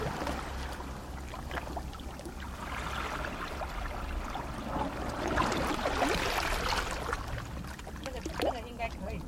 tuman, Keelung - Waves
Sea water between the rocks, Sony PCM D50